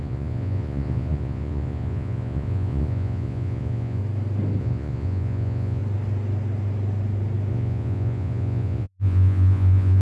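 Steady low machine hum with a faint even hiss. Near the end it cuts out for an instant and comes back louder, pulsing about two or three times a second.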